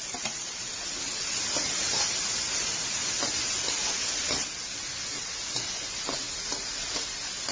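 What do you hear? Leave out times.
Chopped banana stem and cooked lentils sizzling as they hit hot coconut oil in a metal kadai, with a spoon scraping and clinking against the pan as they are stirred.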